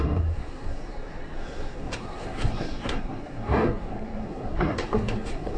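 Scattered knocks and clicks of hard plastic and metal parts being handled on a front-loading washing machine during disassembly.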